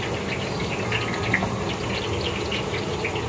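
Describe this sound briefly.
Liquid cooking fat poured from a cut plastic pouch into a large iron karahi of oil, a steady pouring sound with many small scattered crackles over a low steady rumble.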